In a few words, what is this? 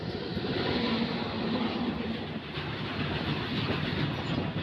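goods train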